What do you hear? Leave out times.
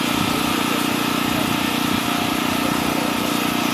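A steady low hum over an even hiss.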